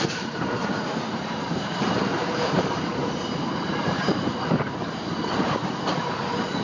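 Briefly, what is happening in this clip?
Container freight wagons rolling past at close range, with wheels clicking and knocking on the rails and a faint steady high wheel squeal over the rumble.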